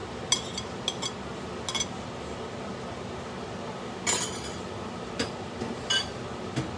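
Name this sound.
dishes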